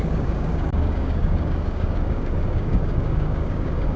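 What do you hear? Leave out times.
A vehicle engine idling steadily: a low, even hum, with a few faint clicks.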